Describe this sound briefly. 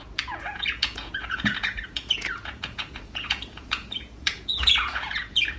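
Two pet budgerigars warbling and chirping to each other in a steady, busy chatter of quick, high notes. A few soft thumps are heard along the way.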